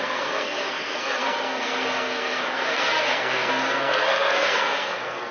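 Police motorcycle engine running at low speed through a cone course, the throttle opening and easing off. It grows louder to a peak about four and a half seconds in, then fades.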